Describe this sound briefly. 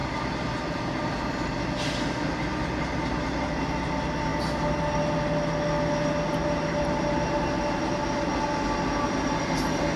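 Union Pacific diesel freight locomotives running at about 30 mph, heard from a car pacing alongside the train, a steady drone mixed with road noise.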